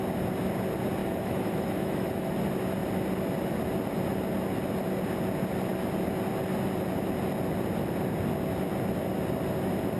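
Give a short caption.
Weight-shift microlight trike in flight: the steady drone of its engine and rear pusher propeller, mixed with the rush of wind through the open cockpit.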